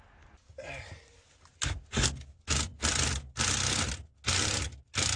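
Cordless screw gun (drill) driving a screw into steel framing in short trigger bursts, about seven stop-start runs of the motor beginning about two seconds in.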